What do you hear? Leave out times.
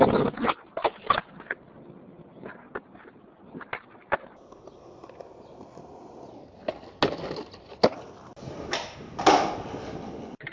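Skateboard wheels rolling on concrete, broken by many sharp clacks of the board popping and landing.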